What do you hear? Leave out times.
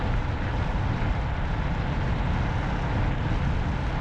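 Steady road and traffic noise of a vehicle driving along a city street, heaviest in the low end, with no sharp events.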